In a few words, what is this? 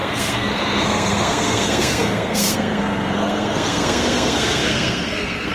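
diesel locomotive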